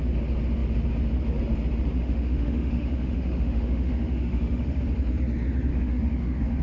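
Truck diesel engine running steadily, a deep, even drone with no change in speed.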